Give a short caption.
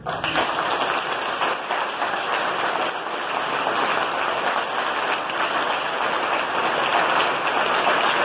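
A courtroom crowd and the bench of judges applauding.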